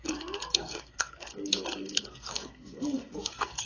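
Chewing a mouthful of half-cooked rice-field eel: irregular wet clicks and smacks of the mouth, with a few muffled hums in between.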